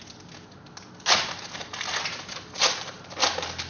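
Trading card pack wrapper crinkling as it is torn open by hand, in three rustling bursts, the loudest a little over a second in.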